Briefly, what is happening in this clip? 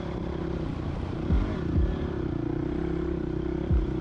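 Dirt bike engine running steadily while riding a trail.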